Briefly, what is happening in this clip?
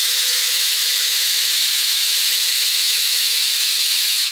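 Makita DDF485 cordless drill spinning to twist a pair of wires together.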